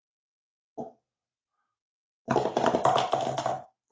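A rubber-band-powered paper-cup roller toy let go on a wooden floor: a brief tap about a second in, then about a second and a half of rapid rattling and scraping as the unwinding rubber band turns the cup against the floor. It is slipping rather than gripping, since the toy is too light.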